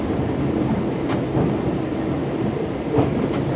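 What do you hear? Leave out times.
Passenger train rolling, with a steady rumble and scattered wheel clicks over rail joints, heard from inside the first car behind the locomotive.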